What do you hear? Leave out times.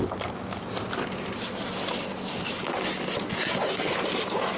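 Plastic packaging wrap rustling and crinkling as it is pulled off a new electric scooter.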